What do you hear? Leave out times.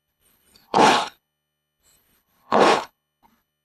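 Kitchen knife slicing a tomato on a wooden cutting board.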